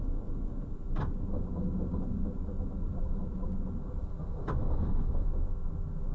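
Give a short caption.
DB Class 628 diesel railcar running along the track, heard from the cab: a steady low rumble of engine and wheels.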